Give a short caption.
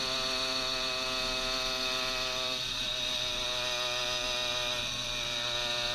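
Ported PK80 66cc two-stroke motorized-bicycle engine running under load as the bike rides, its pitch climbing slowly as it gathers speed.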